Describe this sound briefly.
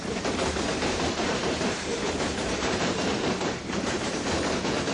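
Freight train cars rolling steadily past: a continuous loud rumble of steel wheels on rail, with frequent irregular clacks from the wheels.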